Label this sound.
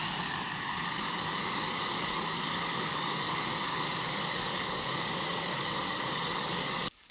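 pouring water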